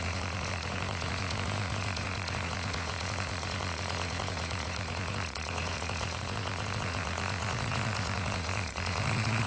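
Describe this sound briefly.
Gotham Deezil model diesel engine, a tiny single-cylinder two-stroke compression-ignition engine, running fast on a test stand while its compression screw is worked by hand.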